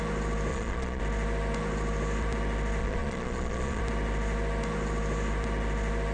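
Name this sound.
car engine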